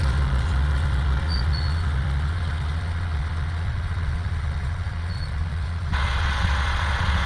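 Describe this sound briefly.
Massey Ferguson 3050 tractor's diesel engine running steadily under load as it pulls a seed drill through the field.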